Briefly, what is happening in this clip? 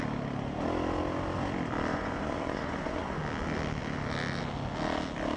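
Motocross dirt bike engine revving hard and dropping back as it is ridden, its pitch rising and falling with the throttle and gear changes.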